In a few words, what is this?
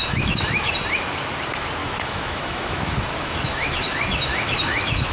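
bird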